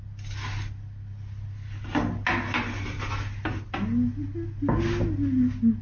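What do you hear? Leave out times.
Metal spoon clinking and scraping against a glass bowl as a rice salad is tossed.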